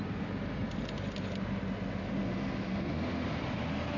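Cars rolling in at low speed, with a low engine rumble that grows a little louder near the end as a lowered Kia Stinger drives up.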